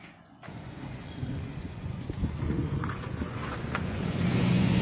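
A van's engine running, getting louder and steadier about halfway through, with a few light knocks.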